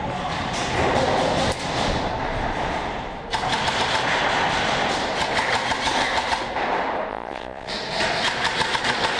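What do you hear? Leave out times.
Airsoft guns firing on full auto: a dense rattle of rapid shots that keeps going with short lulls.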